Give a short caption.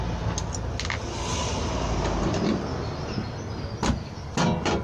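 Sheet-metal door plate being handled against a front door and step: a run of sharp metallic clicks and knocks.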